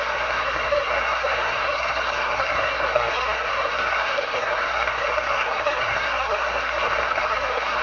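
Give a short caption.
Ten-meter radio receiver's speaker giving a loud, steady rush of band noise (static) on an occupied channel, with a faint steady tone running under the hiss.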